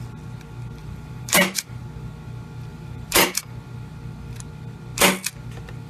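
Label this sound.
airsoft revolver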